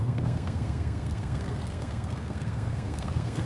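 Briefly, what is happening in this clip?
Water lapping and trickling against a kayak hull, over a steady low rumble, with a few faint clicks.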